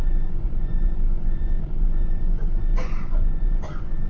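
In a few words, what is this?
reversing alarm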